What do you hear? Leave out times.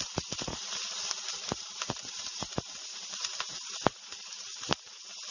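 Ginger, shallot, cinnamon stick, star anise and dried tangerine peel sizzling and crackling in a tablespoon of hot oil in a non-stick wok over medium heat.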